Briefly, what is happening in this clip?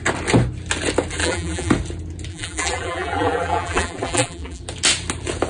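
Clear plastic shrink-wrap being torn and peeled off a cardboard box, crinkling and rustling irregularly, with occasional sharp knocks and taps as the box is handled.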